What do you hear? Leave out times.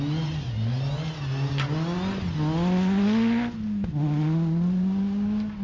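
Rally cars at full effort on a gravel stage, one after another: each engine revs hard, its pitch climbing and dropping again and again with gear changes and lifts through the bend. There are three passes, each ending in an abrupt cut.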